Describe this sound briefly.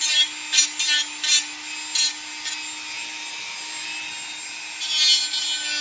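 Dremel rotary tool running with a steady high motor whine while its sanding attachment is pressed against the edge of a Kydex sheath to round the edges. Each touch adds a harsh, squealing rasp.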